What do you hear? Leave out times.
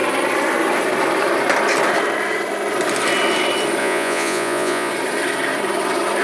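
Helicopter flying low, its rotors and engine running in a loud, steady drone.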